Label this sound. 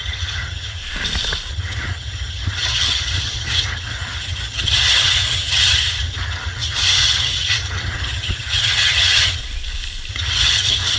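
skis on snow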